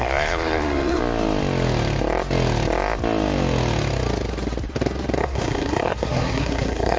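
Yamaha R15 V3 BS6's 155 cc single-cylinder engine revved up and down repeatedly through an Akrapovic slip-on silencer fitted with a dB killer, the pitch rising and falling with each throttle blip.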